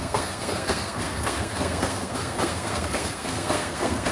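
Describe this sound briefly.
Swan pedal boat under way: steady churning of the paddle wheel in the water with scattered small clicks, and wind rumbling on the microphone.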